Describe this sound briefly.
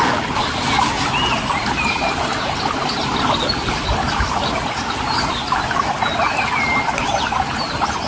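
Shallow stream trickling steadily over pebbles and stones, faint.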